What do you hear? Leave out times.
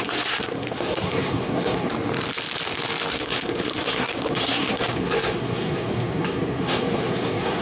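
Plastic and paper food wrappers crinkling and rustling in short bursts as they are handled on a table.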